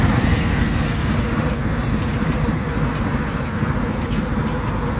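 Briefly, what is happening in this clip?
Steady low rumble of idling V-twin touring motorcycles (Harley-Davidson Road Glides) mixed with road noise.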